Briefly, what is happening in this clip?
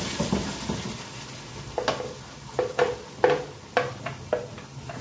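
Wet ground masala paste sizzling as it goes into hot oil in a metal pot.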